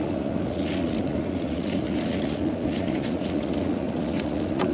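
Small boat's engine running at a steady pitch, with a few faint ticks over it.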